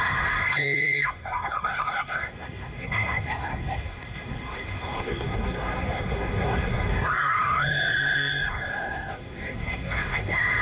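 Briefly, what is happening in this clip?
Riders screaming on a moving fairground ride.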